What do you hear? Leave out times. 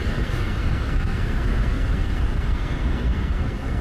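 Road traffic.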